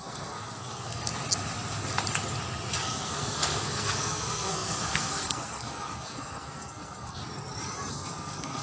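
Low rumble of a passing motor vehicle that swells over the middle seconds and then eases off, with a few faint ticks from a screwdriver tightening a speaker-grille screw.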